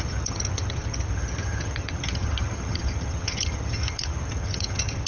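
Scattered light metallic clicks and clinks of climbing gear, carabiners and cams on the harness rack, as the climber moves and handles protection, irregular with two sharper clinks near the start and about two thirds of the way in. A low steady rumble runs underneath.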